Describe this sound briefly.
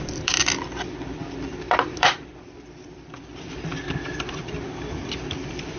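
Small metal clicks and clatters as a steel lock is handled and taken apart by hand.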